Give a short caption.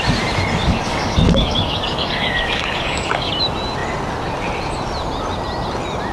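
Small forest songbirds chirping and singing over a steady background hiss.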